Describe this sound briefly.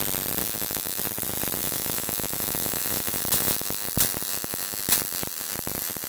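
A steady electrical hum.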